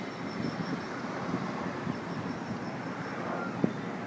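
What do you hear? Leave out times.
Steady distant city hum from traffic and the harbour.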